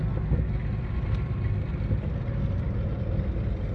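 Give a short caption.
Inside the cabin of a Piper Seneca twin-engine plane: the engines drone steadily on final approach, with a high whine that dies away.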